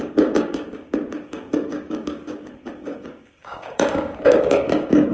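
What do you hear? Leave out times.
Close-up crunching of dry chalk being bitten and chewed, a dense run of small crackles and snaps.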